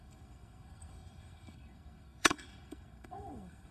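A single sharp crack about two and a half seconds in: a hand tool striking a rock set on a wooden tree stump to break it open.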